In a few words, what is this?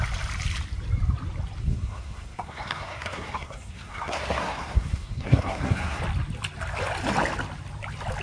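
water splashing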